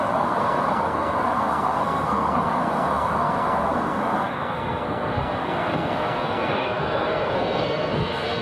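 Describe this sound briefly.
Jet airliner engines passing low overhead on landing approach, the first a Boeing 757.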